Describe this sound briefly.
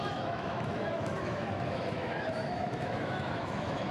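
Basketball game sounds in a gym: a ball dribbling on the hardwood court and players and onlookers calling out, all echoing in the hall.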